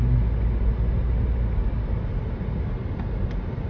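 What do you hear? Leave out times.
Automatic car wash air dryers blowing hard over the car, heard from inside the cabin.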